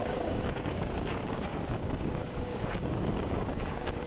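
Helicopter lifting off close overhead. Its rotor downwash hits the microphone as loud, steady wind noise over the rotor and engine sound.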